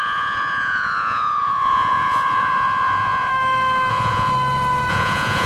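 Fire truck sirens sounding. One tone rises slightly and then winds down slowly, while other steady tones hold. The truck's engine rumbles in about three and a half seconds in as it pulls away.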